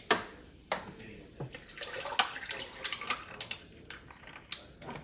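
Plastic water bottle handled with a run of small clicks and crackles, then water poured from it into a plastic tumbler near the end.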